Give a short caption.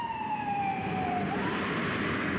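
Fire truck siren.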